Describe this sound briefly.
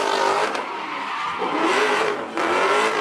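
A car doing donuts: its engine revs hard and holds high revs, the pitch swinging up and down, while the rear tires screech and spin on the pavement.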